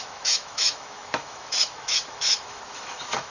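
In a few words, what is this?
spray can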